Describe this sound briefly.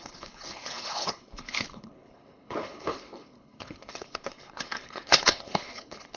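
Hands handling a trading card box and its foil-wrapped packs: irregular crinkling and tearing of wrappers, with rustles and small taps of cardboard.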